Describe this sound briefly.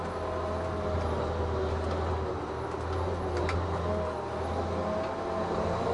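Tigercat 1075B forwarder heard from inside the cab, its diesel engine running steadily.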